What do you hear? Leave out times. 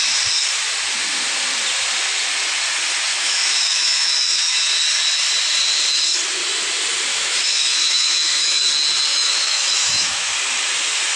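Steady loud hissing noise.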